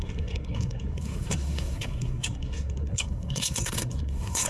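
Close-up chewing and crunching of crispy fried tortilla chips: a scatter of short, crisp crackles, busiest past three and a half seconds in, over a low steady hum inside a car.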